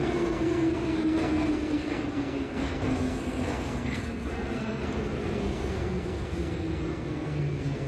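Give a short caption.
Em-501 metro train braking into a station: the whine of its running gear falls steadily in pitch over a constant wheel-and-rail rumble, with occasional clicks from the rail joints.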